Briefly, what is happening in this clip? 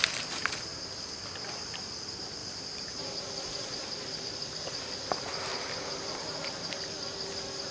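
Steady high-pitched drone of an outdoor insect chorus, with a few sharp crackles from the wood fire under the pan.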